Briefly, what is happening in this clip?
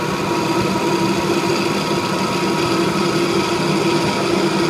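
Wood lathe running with a steady motor hum while a skew chisel planes the spinning chestnut bat blank, giving a continuous cutting hiss.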